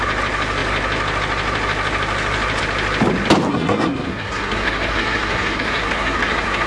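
A motor vehicle's engine running steadily at an even speed. About three and a half seconds in there is a sharp knock with a short burst of louder noise.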